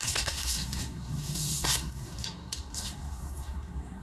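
A tarot deck being shuffled by hand: a quick run of card flicks that dies away about half a second in, then quieter card handling with a single snap near two seconds.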